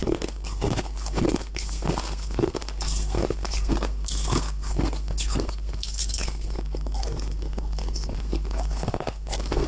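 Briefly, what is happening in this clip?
Close-up biting and chewing of a slab of ice, a rapid, irregular run of sharp crunches and cracks of ice breaking between the teeth, with a steady low hum underneath.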